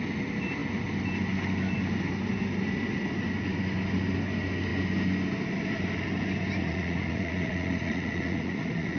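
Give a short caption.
Kubota rice combine harvester's diesel engine running steadily while it cuts and threshes, a low hum with a thin steady whine above it.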